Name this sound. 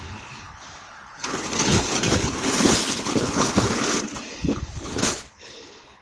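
cage trap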